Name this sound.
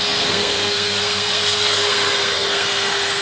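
vacuum cleaner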